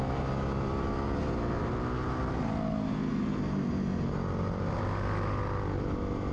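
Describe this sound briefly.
Honda XR250 Tornado's air-cooled single-cylinder four-stroke engine, heard from a camera on the bike, revving hard and easing off through the gears.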